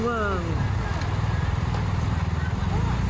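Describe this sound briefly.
BMW R 1250 GS boxer-twin motorcycle engines running steadily at low revs as the bikes ride slowly over grass.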